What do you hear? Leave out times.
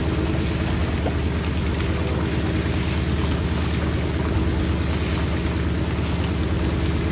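Engine on a floating lift-net fishing boat running steadily at an even speed, with a constant hiss over it.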